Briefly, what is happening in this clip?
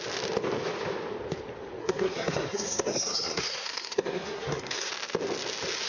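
Fireworks display: a dense, unbroken barrage of shell bursts and crackle.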